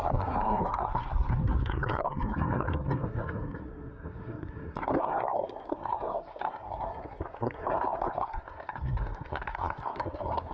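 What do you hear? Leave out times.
Water gurgling and sloshing close to the microphone, with uneven low rumbles.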